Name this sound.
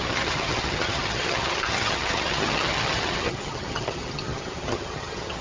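rain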